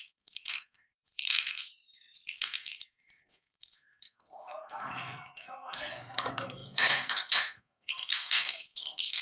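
Crisp fried papdi crackers being crushed and crumbled by hand, a string of short crunching crackles, loudest about six and a half to eight and a half seconds in.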